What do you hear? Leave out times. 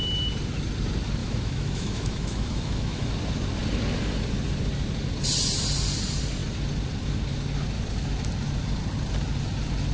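Flatbed recovery truck's diesel engine running close by.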